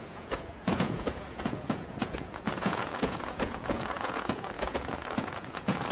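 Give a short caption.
Aerial fireworks display: many overlapping shell bursts and crackles in a rapid, unbroken barrage.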